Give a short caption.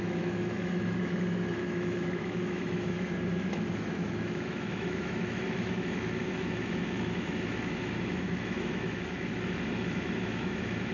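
John Deere 3025E compact tractor's three-cylinder diesel engine running steadily under way, heard close up from the operator's seat.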